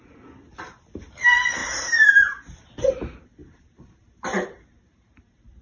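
A toddler's short vocal sounds: a high-pitched squeal about one and a half seconds in, falling at its end, and a few brief breathy, cough-like bursts around it.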